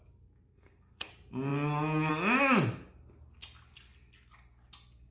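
A man eating fried chicken wings: wet mouth smacks and finger-licking clicks, and about a second and a half in a drawn-out 'mmm' of pleasure that drops in pitch at the end.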